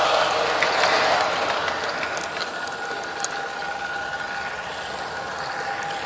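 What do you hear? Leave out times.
HO-scale model train running, heard from on board: a steady whir of its motor and gearing with scattered small clicks of wheels on the track.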